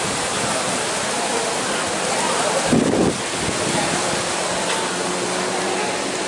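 Strong dust-storm wind blowing steadily, a loud rushing hiss, with a gust buffeting the microphone about two and a half seconds in.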